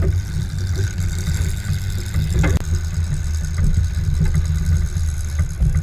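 Engine of a lifted, solid-axle-swapped Chevy S-10 ZR2 pickup running at low speed, heard through its own hood from a camera mounted on it, as a heavy, uneven low rumble. There is a brief break about two seconds in.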